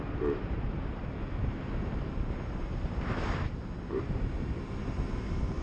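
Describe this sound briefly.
Suzuki Raider 150 Fi riding at highway speed, wind rushing over the microphone on top of the engine. A horn sounds in steady-pitched blasts.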